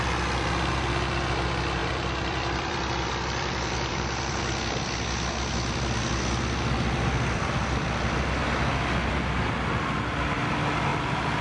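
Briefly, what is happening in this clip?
John Deere farm tractor engines running as the tractors drive slowly past one after another, a steady low engine hum.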